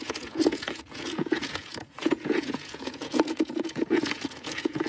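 A hand stirring wet feed pellets and hay in a plastic bucket: irregular rustling and scraping with many small clicks and knocks.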